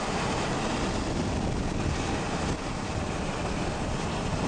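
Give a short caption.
Steady rushing wind and road noise of a moving vehicle, with wind buffeting the microphone.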